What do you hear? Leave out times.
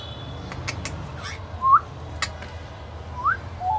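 Lutino cockatiel whistling.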